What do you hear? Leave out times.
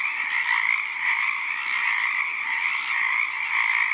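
A child's excited shout.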